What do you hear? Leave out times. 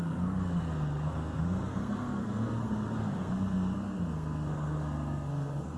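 Case IH super stock diesel pulling tractor's turbocharged engine running flat out under load as it pulls the sled, its pitch rising and falling as the revs change.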